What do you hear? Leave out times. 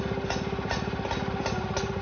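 Robin EC17 175cc two-stroke single-cylinder engine running steadily just after being started, with rapid, evenly repeated firing pops.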